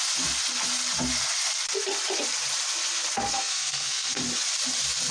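Chopped onions and green peas sizzling in hot oil in a nonstick kadhai while a wooden spatula stirs and scrapes the pan in short irregular strokes. A sharp knock of the spatula on the pan comes about three seconds in.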